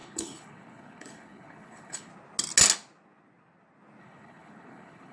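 Metal dressmaking shears set down on a wooden cutting table with a sharp metallic clack about two and a half seconds in, after a few lighter clicks of handling.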